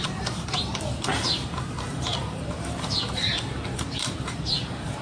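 Small metallic clicks of a screwdriver working the worm screw of a hose clamp wrapped round a piston, used as a ring compressor to squeeze the piston rings, with one sharper click about four seconds in. Small birds chirp faintly in the background.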